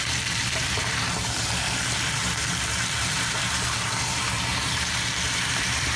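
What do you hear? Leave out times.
Chicken pieces sizzling steadily as they fry with onion and ginger in a nonstick wok, with a spatula stirring and turning them now and then.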